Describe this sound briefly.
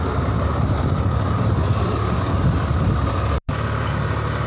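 Swaraj 855 FE tractor's three-cylinder diesel engine running under load as it pulls a rotavator through wet paddy mud.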